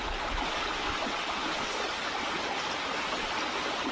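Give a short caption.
Steady rushing of running water, like a stream.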